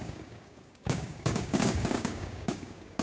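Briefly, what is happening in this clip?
Aerial fireworks display in a dense barrage.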